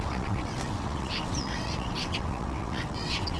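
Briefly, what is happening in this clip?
Wild birds calling: many short chirps and whistles.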